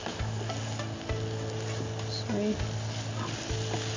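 A curry of dried fish, potato and eggplant sizzling in a frying pan on a gas burner as a wooden spatula stirs it, knocking against the pan a few times.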